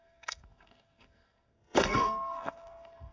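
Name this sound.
gunshot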